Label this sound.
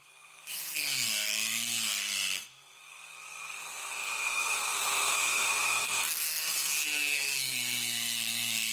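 rotary tool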